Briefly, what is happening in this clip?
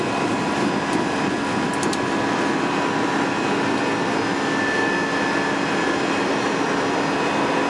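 Airbus A319 flight-deck noise just after lift-off and into the initial climb.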